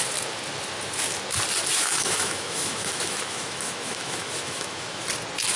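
Handling noises while a tarp is rigged: a sharp snap about a second in, a burst of rustling just after it, then scattered small clicks and rustles.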